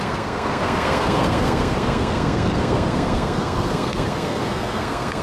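Ocean surf washing up the beach: a steady rush of breaking waves and foam.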